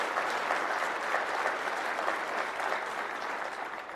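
Large conference audience applauding, a dense steady clapping that fades out near the end.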